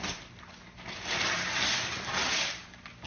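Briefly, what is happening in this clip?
Wrapping paper being torn off a large gift box: scattered crinkles and small rips.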